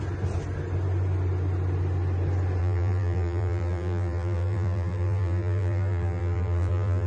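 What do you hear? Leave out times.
Scania 112 truck's six-cylinder diesel engine pulling steadily at highway cruise, heard from inside the cab as a steady low drone with road noise.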